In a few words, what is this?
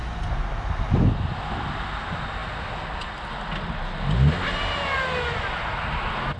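car engine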